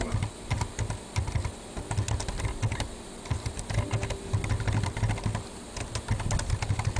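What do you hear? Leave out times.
Typing on a computer keyboard: runs of quick key clicks broken by several short pauses.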